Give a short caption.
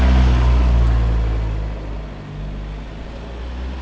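A car drives past.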